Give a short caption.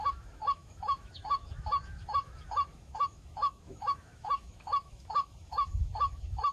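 White-breasted waterhen lure recording.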